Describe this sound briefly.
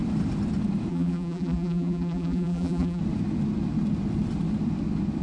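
Steady low cabin rumble inside a Boeing 777-300ER taxiing, its GE90 engines at low taxi power, heard from a window seat.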